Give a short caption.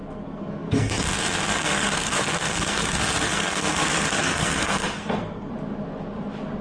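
MIG welding on the steel chassis.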